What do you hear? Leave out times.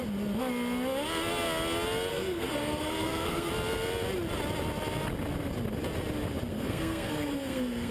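Fiat 500 race car's Kawasaki ZX-12R inline-four motorcycle engine running hard, heard from a camera on the car's flank. Its revs rise and fall over and over, dropping deeply a few times, as the car is driven through slalom turns.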